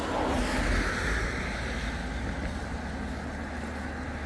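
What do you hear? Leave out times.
Wind rumbling on the microphone over the steady rush of the river.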